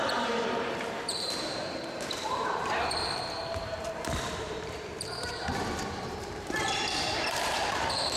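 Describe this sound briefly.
Doubles badminton rally in a large sports hall: rackets strike the shuttlecock with short sharp cracks, and shoes squeak on the wooden court floor as the players move.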